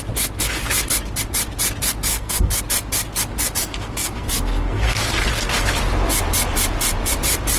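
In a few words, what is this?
spray can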